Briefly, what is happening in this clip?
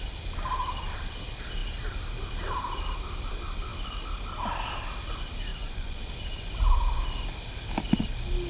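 Woodland ambience.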